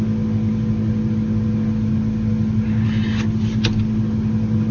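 Steady low electrical hum with a light hiss, with two faint clicks about three and a half seconds in.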